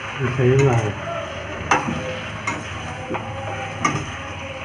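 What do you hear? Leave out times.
Chicken sizzling as it fries in a steel kadai while a spatula stirs and scrapes it.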